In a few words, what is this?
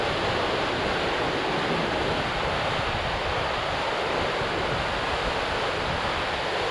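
river rapids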